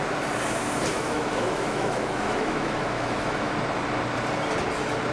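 Bombardier R179 subway train standing at the platform with its doors open, giving off a steady hum and hiss.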